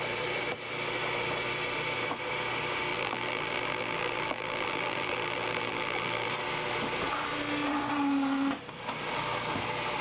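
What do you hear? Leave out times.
Challenge EH3A three-head paper drill running, its motor giving a steady whirring hum with high, even tones.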